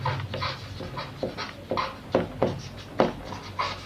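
Felt-tip marker writing on paper: a quick run of short, faint scratchy strokes, about three a second, as a word is written out.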